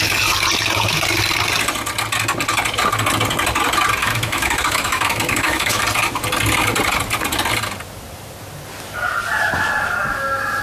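Hand-cranked metal meat grinder mincing meat and onion: a rapid, dense clicking and crunching from the turning crank and cutter, which stops about seven and a half seconds in. Then a rooster crows once, for about two seconds.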